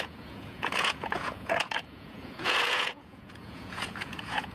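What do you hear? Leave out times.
Plastic fish measuring mat rustling and crinkling as it is handled, spread out and flattened on concrete, in several short bursts with light knocks and clicks between.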